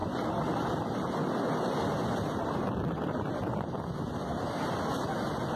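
Strong gusting wind blowing hard and steadily, buffeting the phone's microphone.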